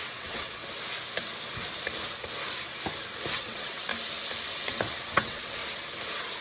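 Chopped vegetables sautéing in an enamelled cast-iron Dutch oven, sizzling with a steady hiss while a spoon stirs and tosses them. Short clicks and scrapes of the spoon against the pot come here and there.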